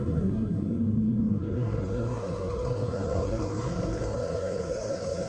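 FPV quadcopter's motors and propellers whining, with wind rushing over the onboard microphone. The pitch falls in the first second or so, rises again about two seconds in, then holds fairly steady with a slight waver.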